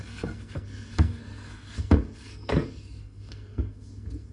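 Samsung Galaxy Tab S9+ tablet being handled and set down onto its cover on a desk: a few dull knocks and bumps, the loudest about two seconds in, over a steady low hum.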